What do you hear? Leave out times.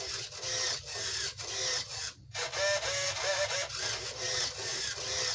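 Standard-size RC servos (Airtronics 94102, Tower Hobbies TS-53 and Futaba S3010 high-torque) whirring as they are driven back and forth, running on a single-cell 3.7 V LiPo with no sign of weak moves.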